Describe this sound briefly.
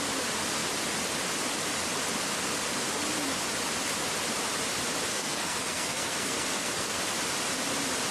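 Waterfall rushing in a steady, even hiss.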